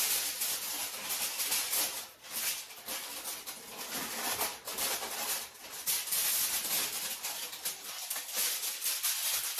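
Aluminum foil crinkling and rustling as it is handled, with irregular crackles throughout.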